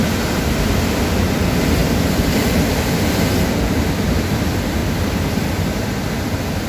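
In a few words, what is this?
ocean waves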